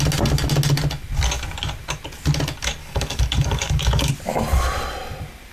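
Fast typing on a computer keyboard: a dense run of keystroke clicks with dull thumps underneath, stopping about four and a half seconds in.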